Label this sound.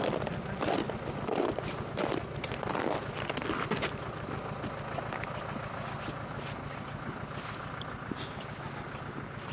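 vehicle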